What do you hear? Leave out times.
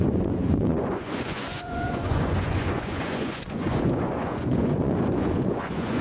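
Loud wind rushing and buffeting over the camera's microphone in skydiving freefall.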